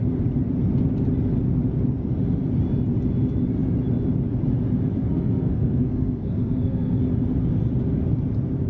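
Jet airliner cabin noise at cruise from a window seat: a loud, steady rumble of engines and rushing air, with a faint even hum running through it.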